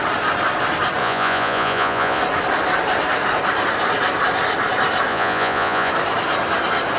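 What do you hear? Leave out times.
Several model trains running on a layout: a steady rumble and clatter of wheels on track, with the hum of their motors.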